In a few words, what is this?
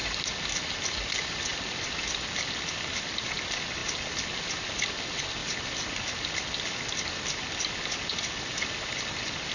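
deer licking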